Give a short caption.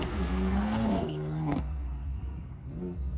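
Car engine revving hard.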